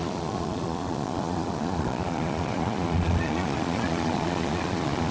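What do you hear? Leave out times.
Ocean surf.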